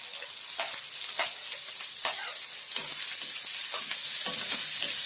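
Chopped onions sizzling in hot oil with cumin seeds in a kadhai, with a steady hiss. A steel ladle scrapes and knocks against the pan every half second or so as the onions are stirred.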